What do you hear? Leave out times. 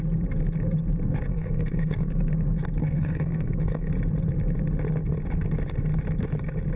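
Steady, loud low rumble of wind buffeting and trail vibration picked up by a handlebar-mounted action camera as a mountain bike rolls fast downhill over a dirt trail, with a few short knocks from bumps.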